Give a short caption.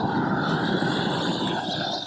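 A few scrapes and knocks of roofing material being handled.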